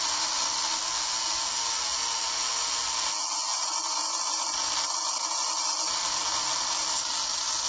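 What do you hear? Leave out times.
Bench machine for reworking a Bosch common rail injector valve seat running, its striker hammering the seat at a high, tripled striking rate.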